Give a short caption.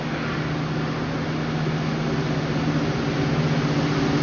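Diesel freight locomotive approaching with its engine droning.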